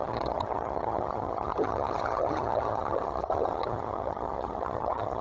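River water running and gurgling over rocks close by, with scattered small splashes.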